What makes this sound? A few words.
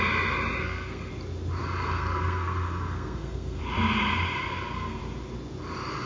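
breathing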